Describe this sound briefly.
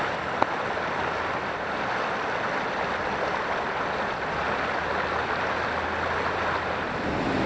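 Steady rush of water spilling over a small stepped rock-ledge waterfall and running over the stones of a shallow creek.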